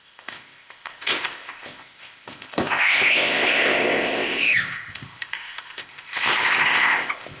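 A sliding glass door rolled open along its track for about two seconds, ending in a short squeak, then a sliding screen door rolled open about two seconds later. A sharp click comes before them, about a second in.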